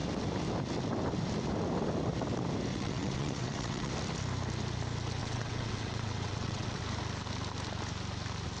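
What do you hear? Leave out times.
Wind buffeting the microphone of a moving vehicle, with its engine running underneath.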